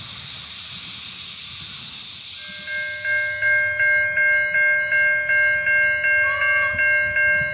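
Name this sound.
crossing bell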